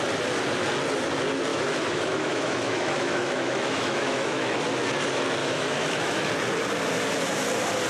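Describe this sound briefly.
A field of UMP dirt modified race cars lapping the oval together, their V8 engines a loud, steady drone.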